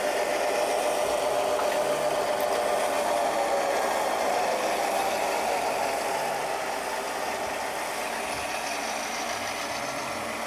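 Sound decoders in five HO-scale Burlington Northern GP9 model locomotives playing running diesel engine sounds, each engine pitched a little differently from the others. The sound slowly gets quieter over the second half as the engines move on.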